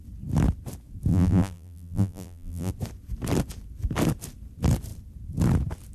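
Close-up ASMR ear cleaning: an ear pick scraping and rustling at the ear in repeated short strokes, about a dozen of them, a little under a second apart and of varying strength.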